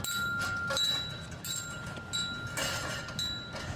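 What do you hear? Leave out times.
Metal pipe bell on a wind-driven kinetic sculpture, struck over and over by the objects on its turning gear shaft.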